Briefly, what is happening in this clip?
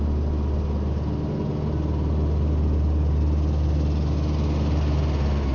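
Tractor engine running under load, its speed rising and falling in steps.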